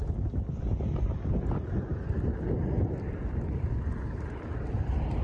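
Strong wind gusting across the microphone, a loud, uneven rushing noise.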